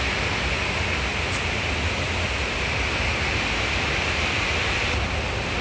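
Steady rush of river water pouring over a wide weir, an even hiss of falling water. It breaks off for an instant near the end.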